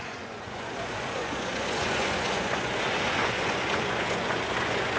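Vintage car engine running as the open tourer drives slowly past, with a faint ticking patter over a steady rumble.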